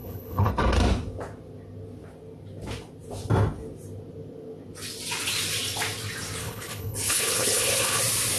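Two knocks of a pan being set down on a glass-ceramic hob, then a kitchen tap running into the sink, the flow coming in about halfway and running harder for a couple of seconds near the end.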